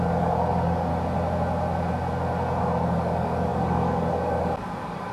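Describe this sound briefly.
Steady mechanical hum made of several held tones over a low drone.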